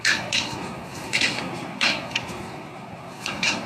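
Deck of oracle cards being shuffled by hand: about half a dozen faint, short, papery flicks at irregular intervals.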